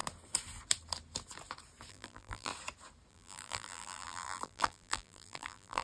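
Clear plastic photocard sleeves crinkling and clicking faintly as the sleeved cards are handled and shuffled, with a short soft rustle about three and a half seconds in.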